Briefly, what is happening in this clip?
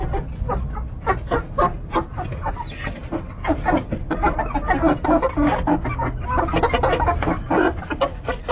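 A small mixed-breed flock of chickens clucking almost continuously while they feed, with many short, sharp taps of beaks pecking at the ground mixed in.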